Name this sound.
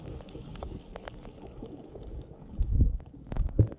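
underwater water noise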